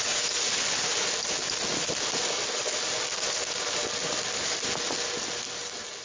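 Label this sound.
frying meat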